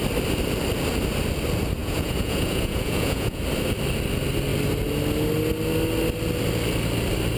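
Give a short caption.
BMW motorcycle's engine running at road speed, recorded from a camera mounted on the bike, mixed with wind rushing over the microphone.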